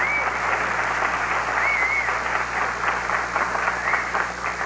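Studio audience applauding an ovation, dense clapping that begins to thin out near the end.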